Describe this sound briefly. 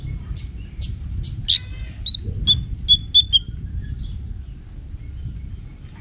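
White-rumped shama singing.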